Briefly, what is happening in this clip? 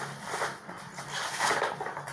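Plastic wrapping crinkling and rustling in irregular bursts as it is pulled off a beer can.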